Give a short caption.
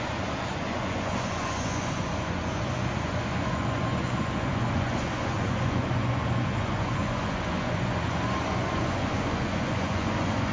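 Hitachi Zaxis 250LCN excavator's diesel engine and hydraulics running steadily under load as it digs and loads earth into a steel tipper body.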